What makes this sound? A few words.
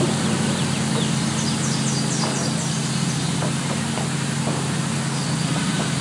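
ambience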